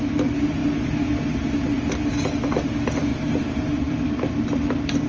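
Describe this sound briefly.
A wooden spoon stirring and working thick choux dough in an aluminium saucepan, with scattered sharp taps of the spoon against the pan, as the dough cooks on the heat until its water is absorbed. Under it a steady low mechanical hum and rumble is the loudest sound.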